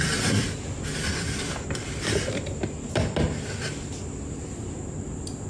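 Handling of a glass blender jar and mug on a wooden board: rustling and scraping, then two sharp knocks in quick succession about halfway through as the jar is moved, followed by quiet.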